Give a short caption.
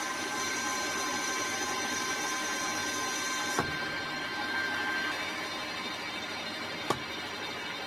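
Metal lathe running and turning a small piece of stainless steel for a washer: a steady machine whir with high whining tones.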